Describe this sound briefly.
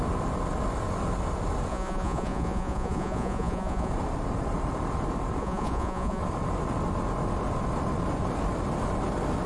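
TVS Apache RR 310 motorcycle cruising at steady speed: a heavy, even rush of riding wind and road noise, with the single-cylinder engine's steady hum coming through at times.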